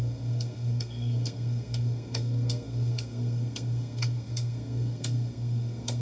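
A dozen or so light, sharp clicks at irregular intervals as hands twist a soft-plastic swimbait body onto the wire coil of a screw lock weight, over a low hum that pulses about three times a second.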